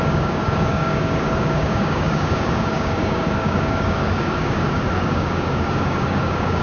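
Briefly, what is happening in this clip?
Steady machinery running during aircraft de-icing.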